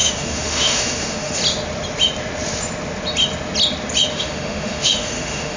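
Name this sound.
bird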